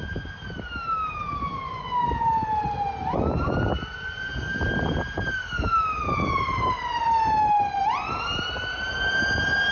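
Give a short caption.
Fire engine siren sounding a wail as the engine approaches and passes.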